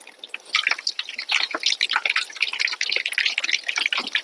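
Small balls of donut dough dropped one by one into hot frying oil at about 180 °C, the oil sizzling and crackling around them. The crackle starts about a second in and then stays dense as more pieces go in.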